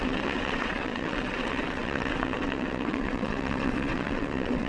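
Steady rush of wind and tyre noise from an electric mountain bike rolling along a dirt trail, with a constant low hum running under it.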